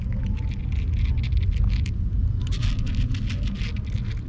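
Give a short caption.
Cats crunching dry kibble, with quick, crisp clicks in bursts as they chew, over a steady low rumble.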